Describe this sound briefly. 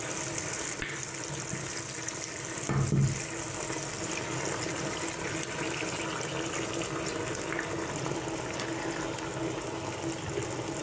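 Eggs and tomato slices frying in oil in a pan: a steady sizzle, with a few scattered knocks.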